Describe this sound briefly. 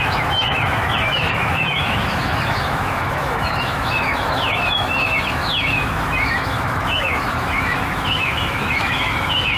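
Many small birds chirping continuously in quick, overlapping short notes, over a faint low steady hum.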